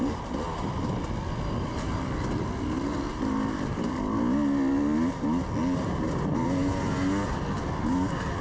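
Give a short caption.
Husqvarna 300 two-stroke dirt bike engine being ridden, its pitch rising and falling over and over as the throttle is opened and rolled off, with steady wind noise on the microphone.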